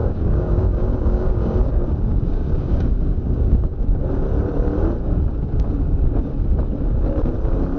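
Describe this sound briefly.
Off-road race car's engine at high revs, heard from inside the cockpit. Its pitch repeatedly climbs and drops as it accelerates and shifts, over a constant heavy rumble from the car running over the rough dirt track.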